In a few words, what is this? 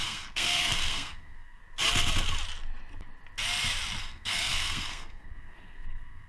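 cordless screwdriver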